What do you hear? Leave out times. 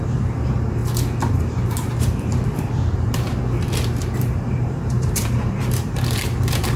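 Parchment paper rustling with soft taps as cookie dough balls are set down in rows on a lined baking sheet.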